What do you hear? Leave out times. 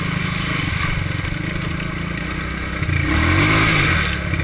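ATV engine running at low riding speed over a rocky creek-bed trail.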